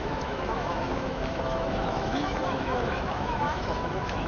people walking out of the station, omnipresent announcements, trains swishing above
北葛飾郡, 日本 (Japan), March 2013